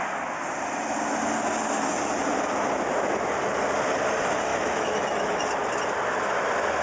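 Scania 164 truck with its V8 diesel engine running as it drives past, a loud, steady mix of engine and road noise.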